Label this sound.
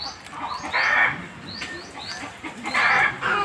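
chicken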